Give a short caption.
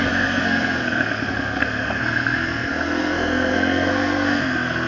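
Honda XR250 Tornado's single-cylinder four-stroke engine heard from on the bike, revving up and down as the rider works the throttle and gears around the dirt track.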